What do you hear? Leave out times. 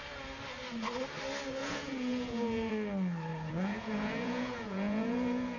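Peugeot 208 rally car's engine at high revs as the car approaches and passes at speed.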